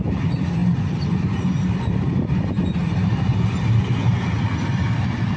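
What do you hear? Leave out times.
Long freight train of covered sliding-wall wagons rolling steadily past, a continuous noise of wagon wheels running on the rails.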